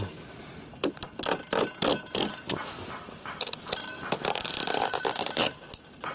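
Utility knife scoring a polycarbonate twin-wall sheet along a spirit level. First a run of light clicks and taps, then a longer scraping stroke of the blade along the plastic about three and a half seconds in.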